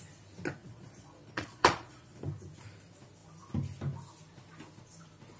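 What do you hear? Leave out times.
A few scattered short clicks and soft knocks.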